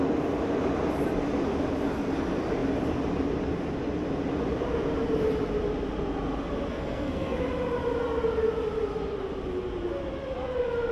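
Madrid Metro train pulling into a station and braking, with a steady rumble of wheels on rails. From about halfway, the electric drive's whine falls in pitch in several tones as the train slows toward a stop.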